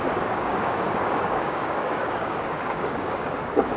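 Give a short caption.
Wind buffeting the microphone over breaking waves.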